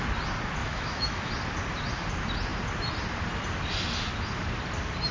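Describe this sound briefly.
Natural outdoor ambience.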